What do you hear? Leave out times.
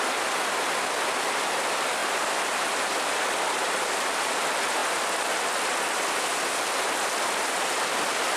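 Heavy rain pouring down steadily, heard from under a corrugated metal porch roof.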